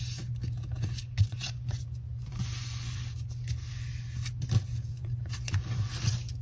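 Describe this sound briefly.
A sheet of printed paper being folded and creased by hand: soft rustling and rubbing of the paper with a few faint clicks, over a steady low hum.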